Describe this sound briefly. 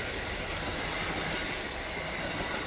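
Amtrak Silver Star passenger train, led by two GE P42DC diesel locomotives, accelerating past.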